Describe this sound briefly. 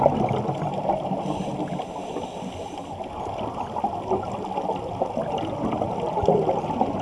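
Muffled water swirling and gurgling, heard from underwater through a waterproof camera housing, with the sound rising and falling in waves.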